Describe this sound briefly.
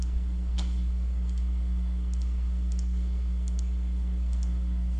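Computer mouse clicks, faint and scattered, over a steady low hum.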